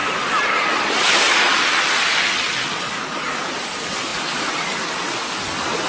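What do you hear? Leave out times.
Ocean surf.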